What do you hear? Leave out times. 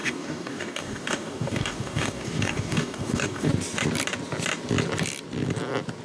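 A small screwdriver turning the screw that fixes a plastic servo arm onto a micro servo.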